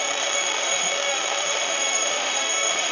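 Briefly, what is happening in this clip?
ComMarker B4 fiber laser engraver rastering a photo onto a black metal card: the galvo scanner gives a steady buzzing whine with several high tones held level.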